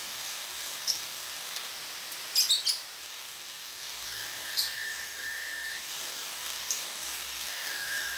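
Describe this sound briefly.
Lovebird's rapid chattering trill (ngekek).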